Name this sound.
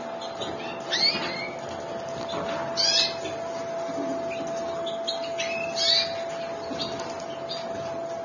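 canary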